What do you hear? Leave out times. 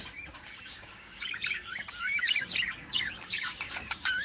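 Budgerigars chattering and warbling: a dense, continuous stream of quick chirps and short squawks.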